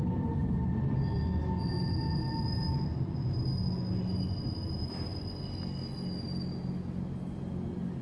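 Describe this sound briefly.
A Kawasaki C151 metro train pulls into an underground station behind platform screen doors, with a low rumble. Its traction motors whine in several tones that fall steadily in pitch as it brakes.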